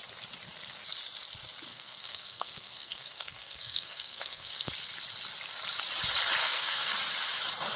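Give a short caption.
Masala-coated tuna slices shallow-frying in bubbling oil on an iron griddle.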